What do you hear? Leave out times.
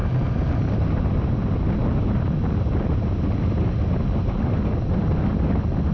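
Motorcycle engine running at road speed, with wind rushing over the camera and a deep steady drone.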